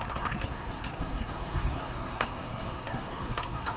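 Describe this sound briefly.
Computer mouse clicking.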